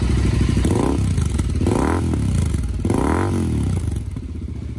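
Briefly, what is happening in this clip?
Royal Enfield 650 parallel-twin engine running through Lextek aftermarket silencers.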